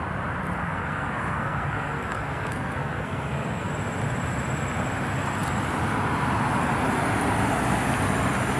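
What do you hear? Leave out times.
Road traffic: the tyre and engine noise of passing vehicles, swelling and fading several times as they go by.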